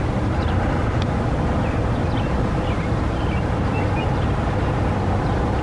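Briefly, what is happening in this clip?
Steady low rumble of road traffic going past, with short high bird chirps here and there.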